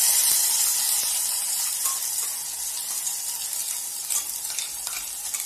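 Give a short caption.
Wet ground onion-tomato masala paste dropped into hot oil with mustard seeds and cumin in an aluminium pot.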